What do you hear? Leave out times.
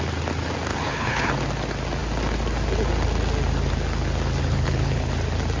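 Heavy rain pouring onto a city street and pavement, a steady loud hiss.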